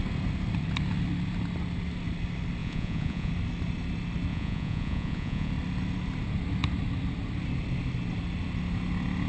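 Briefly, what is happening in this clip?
Cruiser motorcycle engine running at a steady road speed under a steady rush of wind and road noise, with a few faint sharp ticks.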